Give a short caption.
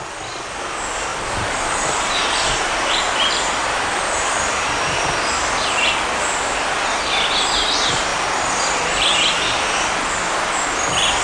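Outdoor nature ambience.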